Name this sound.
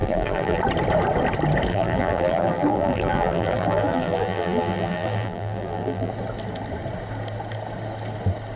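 scuba bubbles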